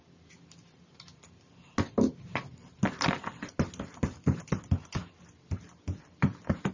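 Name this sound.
paint roller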